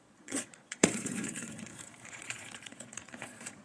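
A small toy vehicle set down with a sharp click, then pushed by hand along a cardboard road and over a railway crossing, giving a continuous crackly rattle of small clicks.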